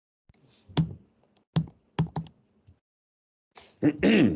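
Laptop keys pressed sharply about four times, one at a time, as a slide deck is advanced; a brief sound from a man's voice comes near the end.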